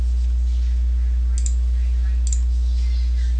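Steady low hum with three faint, short clicks: one about one and a half seconds in, one at about two and a half seconds, and one near the end.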